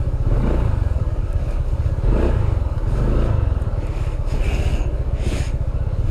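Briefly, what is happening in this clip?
Honda ADV 160 scooter's single-cylinder engine running under load on rough off-road ground, with several clattering, scraping knocks from the bike along the way.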